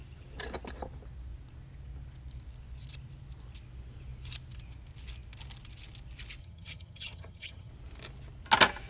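Small metal parts and tools clinking and tapping on a workbench as a soldering iron's tip is changed, with the loudest clatter about nine seconds in, over a steady low hum.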